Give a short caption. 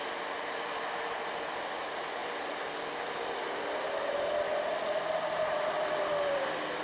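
Mitsubishi Fuso Canter dump truck's diesel engine pulling a full load of rock up a long incline, heard from a distance with steady road noise.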